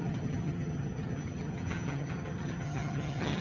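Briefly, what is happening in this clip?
Double-stack intermodal freight train rolling slowly past: a steady rumble and rattle of the well cars' wheels on the rails.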